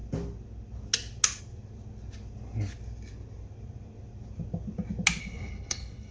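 Several sharp, irregular clicks of small toggle switches being flipped on a hand-held aluminium switch plate, the power and forward/reverse switches of an electric go-kart, along with light handling of the plate.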